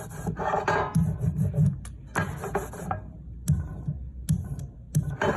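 An inked brayer rolling over a relief printing block and an inking tray, a sticky rasping sound in several strokes, with a few sharp knocks as the brayer and tray are handled on the table.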